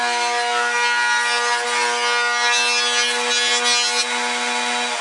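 Table-mounted router with a round-over bit running at speed, a steady high whine while the edge of a walnut paddle is rounded over. Near the end the whine starts to drop in pitch as the motor spins down.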